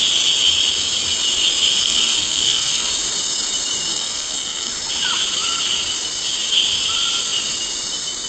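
Steady chirring of insects, with a few short whistled notes about four and a half and six and a half seconds in.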